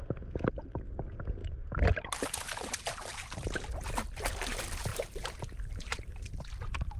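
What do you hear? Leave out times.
Water sloshing and splashing.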